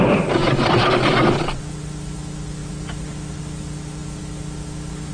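A brief mechanical rattle lasting under two seconds, then steady tape hiss and hum with two faint clicks.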